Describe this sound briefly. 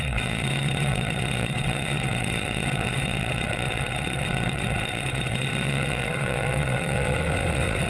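Caged racing go-kart's small engine running at speed, heard on board as a loud, steady drone among the engines of other karts.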